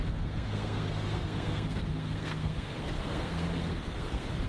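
Surf breaking and rushing water, with wind on the microphone and the steady drone of a small fishing boat's engine underneath.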